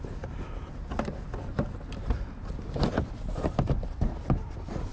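Irregular knocks and taps, a dozen or so, as hands press and work the carpeted cargo floor of an SUV back into place, over a steady low rumble.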